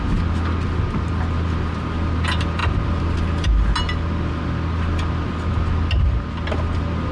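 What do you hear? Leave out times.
Scattered metallic clicks and clinks of a hand wrench working the bolts on a car's rear brake caliper, with a few dull thumps, over a steady low hum.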